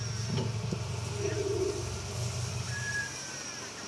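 A metal spatula working on a flat-top griddle, giving a couple of light clicks about half a second in, over a steady low hum that cuts out about three seconds in.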